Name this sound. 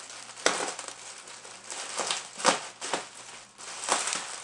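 bubble wrap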